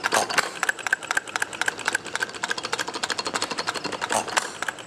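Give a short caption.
Miniature 2.22 cu. in. bar-stock hit-n-miss engine running, its mechanism making a fast, steady clatter of ticks.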